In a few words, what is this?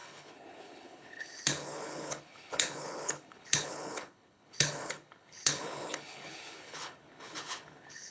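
butane torch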